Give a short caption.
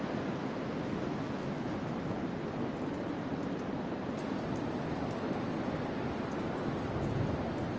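Rough ocean surf breaking on a rocky shore: a steady, even wash of noise with no distinct breaks or rhythm.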